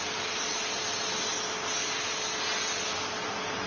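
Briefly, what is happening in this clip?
A 1000 mm automatic knife grinder running: a steady mechanical noise of grinding.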